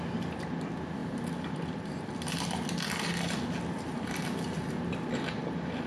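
Crisp crust of spicy fried chicken crunching as it is bitten and chewed close to the microphone, loudest in a burst of crackly crunches about two and a half seconds in.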